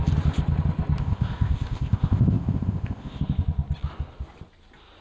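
Motorcycle engine running at idle with a rapid, even beat of firing pulses and a brief blip of throttle about halfway, then falling silent after about four seconds as the engine is switched off.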